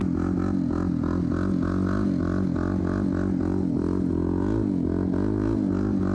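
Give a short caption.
Honda CRF250R dirt bike's single-cylinder four-stroke engine running and revving up and down.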